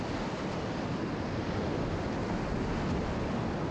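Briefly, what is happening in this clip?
Whitewater rapid rushing steadily and loudly around a kayak, heard from the boat itself, with splashing as the bow punches through waves.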